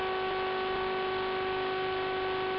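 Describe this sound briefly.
Steady electrical hum: one unchanging tone with a stack of overtones. It holds the same pitch and level throughout, with no rise or fall.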